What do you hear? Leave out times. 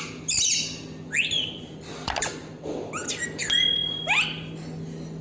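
Plum-headed parakeet calling.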